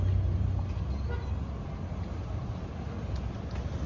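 Low engine rumble of a chicken bus, a converted former American school bus, pulling across the lot. It is loudest at first and eases off a little. A brief horn toot sounds about a second in.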